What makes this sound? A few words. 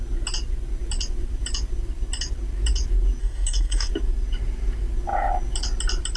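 computer mouse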